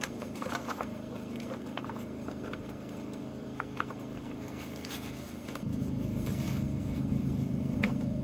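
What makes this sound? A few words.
plastic cover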